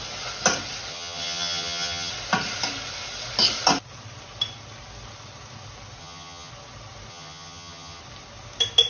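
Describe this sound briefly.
Onions and minced meat frying in a non-stick pan, a steady sizzle, with scattered knocks and clatters of pots and utensils.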